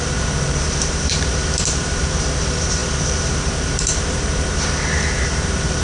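A few sharp computer mouse clicks, about four, spaced unevenly over several seconds, over a steady low electrical hum.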